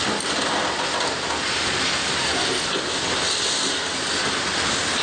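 Caterpillar demolition excavator's crusher jaws working in broken concrete and rebar: a loud, steady din of crunching and grinding with a few scattered sharp knocks.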